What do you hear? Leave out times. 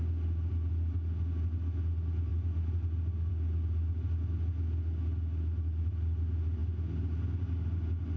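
Van's RV-4 light aircraft's piston engine and propeller droning steadily in flight, heard from inside the cockpit.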